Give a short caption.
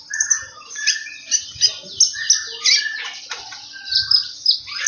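Caged sunbird singing: rapid high-pitched twittering chirps and trills in quick phrases throughout.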